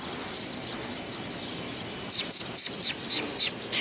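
Eurasian tree sparrows chirping: a quick run of about seven short, high chirps starting a little past halfway, over steady low background noise.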